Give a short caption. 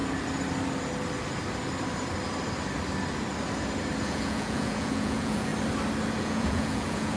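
Horizontal hydraulic baler running, a steady machine hum from its motor and hydraulic pump, with a few faint steady tones over the noise.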